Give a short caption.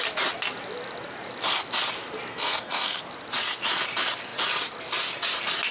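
Aerosol spray paint can sprayed in many short bursts, each a brief hiss.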